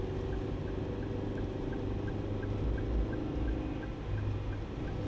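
Car engine and road noise heard from inside the cabin while driving slowly, a steady low hum. A faint regular tick runs through it about three times a second.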